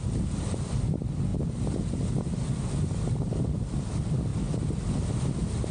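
Storm wind buffeting the microphone: a loud, unsteady rumble with crackles, over the rush of choppy, wind-driven water.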